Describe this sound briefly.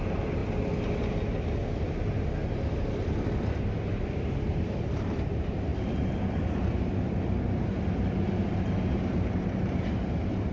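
A harbour ferry's engines running with a steady low drone while under way, heard from on deck, with a rush of water along the hull.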